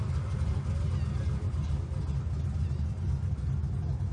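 Classic car engine rumbling steadily at low cruising speed.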